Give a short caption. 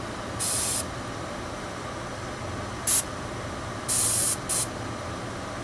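Gravity-feed airbrush spraying paint in about eight short, irregular hisses.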